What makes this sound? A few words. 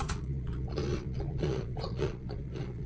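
chewing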